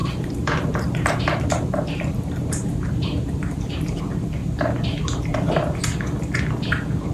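A cat eating canned wet food (turkey) from a bowl: faint, irregular wet chewing clicks, several a second.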